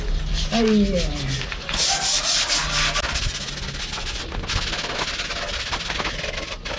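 Hand rubbing and scrubbing on the surface of a homemade sheet-metal truck bumper with a cloth or pad, cleaning it before body filler goes on; the strokes are heaviest about two to three seconds in. A short falling vocal sound comes about a second in.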